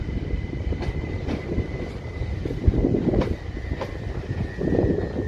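Southern Class 377 Electrostar electric multiple unit arriving slowly into the platform. The wheels rumble and click over rail joints, and a steady high whine sounds throughout, dipping slightly near the end.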